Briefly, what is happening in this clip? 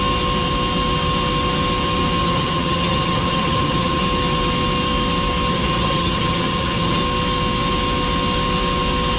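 Helicopter engine and rotor running steadily: a loud, constant noise with several steady whining tones over it.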